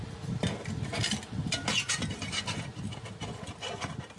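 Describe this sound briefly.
A flat-blade screwdriver scraping and prying at the rusty pressed-steel body of a 1950s Tonka dump truck, with many short metal scrapes and clicks as the cab and frame are worked apart and handled on a hard tabletop.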